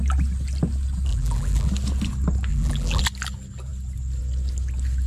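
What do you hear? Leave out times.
Water splashing and dripping as hands grope through shallow muddy water among weeds, with short sharp splashes, over a steady low motor drone.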